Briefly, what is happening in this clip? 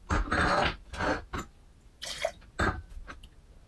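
Liquid poured from small wine glasses into a large wine glass in several short pours, with sharp clinks and knocks of the glasses being picked up and set down on a table.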